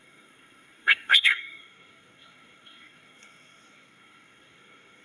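Stripe-throated bulbul calling: a short, loud phrase of three quick notes about half a second in, then a few faint single notes.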